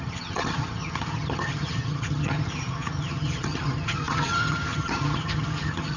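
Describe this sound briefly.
Tennis racquets striking a ball in a serve and rally, with softer ball bounces between.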